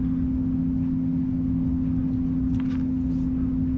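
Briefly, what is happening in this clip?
A steady low hum, with a few faint light metal clicks from a screwdriver tightening the firing-pin retaining screw in a Springfield trapdoor rifle's steel breech block.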